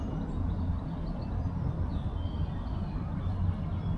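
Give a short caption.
Outdoor ambience: a steady low rumble of background noise.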